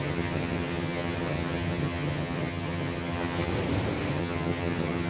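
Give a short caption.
Loud, steady rushing of the Ganga in flood, a fast, silt-laden mountain river churning over rocks.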